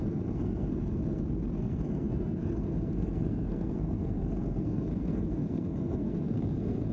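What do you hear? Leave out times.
Boeing 737-300 airliner heard from inside the cabin over the wing: its CFM56 jet engines and the airframe make a steady low rumble as it lines up and runs down the runway for takeoff.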